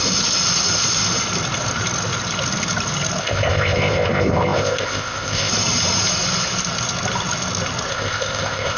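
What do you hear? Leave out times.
Scuba diver breathing underwater through a regulator: a hiss on each inhale.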